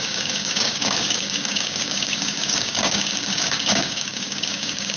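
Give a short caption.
NISA PK5 electric stepped-drum mechanical calculator running an automatic division. Its motor hums under a steady rapid clatter from the mechanism.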